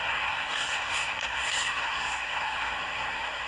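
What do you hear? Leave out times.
Steady background hiss of room noise picked up by a phone microphone.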